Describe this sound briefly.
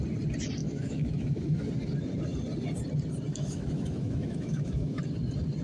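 Steady cabin noise of a jet airliner on its descent, heard from a window seat inside the cabin: the even drone of the engines and rushing air, strongest in the low range.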